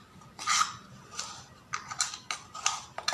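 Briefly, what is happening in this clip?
Plastic measuring spoon scraping and clicking in a container of baking powder as a spoonful is scooped out.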